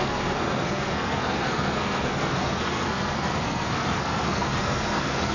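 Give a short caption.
Helicopter in flight heard from inside the cabin: a loud, steady low engine and rotor hum under a rushing hiss of air, unchanging throughout.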